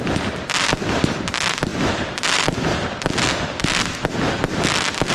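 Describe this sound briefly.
Fireworks display: shells launching and bursting in quick succession.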